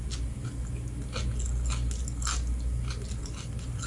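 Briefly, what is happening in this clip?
A person chewing a cold taco whose tortilla has gone hard, with scattered small crunches and mouth sounds, over a steady low hum.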